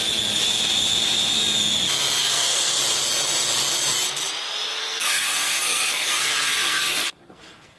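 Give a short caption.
Angle grinder cutting and grinding a metal headlight bracket, the motor whining steadily.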